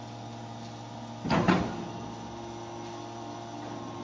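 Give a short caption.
Hydraulic scrap metal baler running: the hydraulic power unit's motor and pump keep up a steady hum.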